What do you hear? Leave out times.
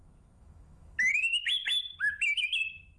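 Orange-headed thrush singing.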